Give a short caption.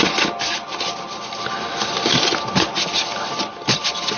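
A deck of oracle cards shuffled by hand: a fairly faint, irregular patter of soft card slaps and clicks.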